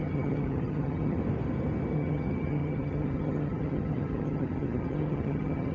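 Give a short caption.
Steady in-cabin noise of an Airbus A319 in flight, heard from a window seat beside the wing: the rushing drone of the underwing jet engine and airflow.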